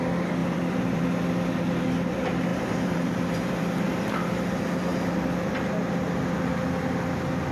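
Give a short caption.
Diesel engine of a long-reach demolition excavator running steadily close by, a constant loud engine drone while the machine works its grab.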